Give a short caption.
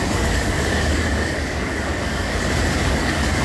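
A CN freight locomotive's multi-chime air horn sounds a short blast.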